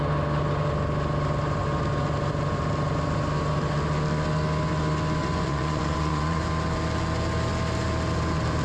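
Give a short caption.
1978 John Deere Liquifire snowmobile's two-stroke engine running steadily under way at cruising speed.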